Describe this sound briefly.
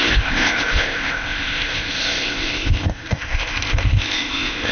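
A 2005 Suzuki RM250's two-stroke single-cylinder engine racing around a motocross track, heard onboard. Its pitch climbs and falls again and again as the throttle is worked through the gears, over a loud rushing noise and low thumps.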